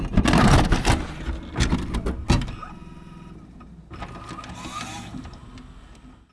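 VHS video cassette recorder's tape mechanism: several sharp clunks and clicks in the first three seconds as the deck switches from stop to play, then a faint motor whir that fades out.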